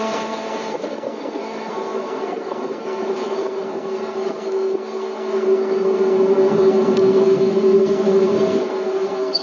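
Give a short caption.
Train running: a steady machine hum and whine made of several held tones over a noisy rush.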